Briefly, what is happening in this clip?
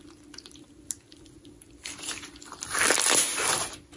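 Hands squeezing, folding and pressing slightly overactivated clear slime mixed with small beads, making crackly, crunchy squishes.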